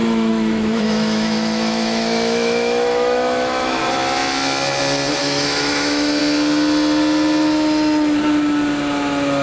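Race car engine heard from inside the cockpit, held in fourth gear. Its pitch dips briefly about a second in, climbs slowly to a peak past the middle as the car speeds up, then falls as it slows near the end.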